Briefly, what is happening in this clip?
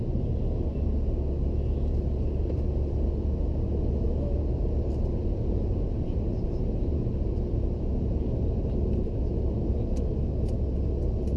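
Steady low rumble of road and tyre noise heard inside a car's cabin at motorway speed.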